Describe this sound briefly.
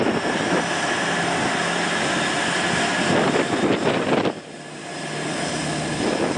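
Class 180 diesel multiple unit with Cummins diesel engines.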